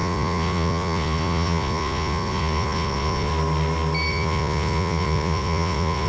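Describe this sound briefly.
Electric motors and propellers of a tricopter, running with a steady hum.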